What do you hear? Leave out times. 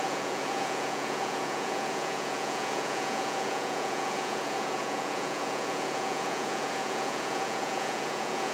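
Light aircraft's piston engine and propeller running steadily in flight, heard inside the cabin as an even noise with a constant hum.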